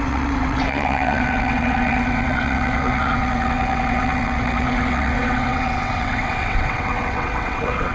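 Flatbed tow truck's engine idling, a steady low drone with a slight shift in pitch and a brief louder moment about half a second in.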